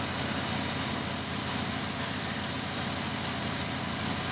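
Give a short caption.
Tyrolit SK-SD hydraulic wire saw running steadily as its diamond wire cuts through a concrete pier, a continuous mechanical hum.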